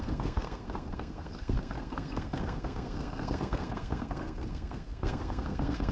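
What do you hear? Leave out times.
Enduro mountain bike rolling along a forest trail: tyres running over dirt and roots, with a constant rumble and dense rattling and knocking from the bike over the bumps.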